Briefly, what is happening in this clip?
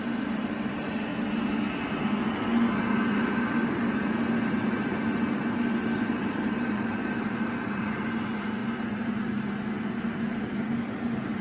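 KAESER SK27T screw air compressor running steadily: an even machine drone with a strong low hum.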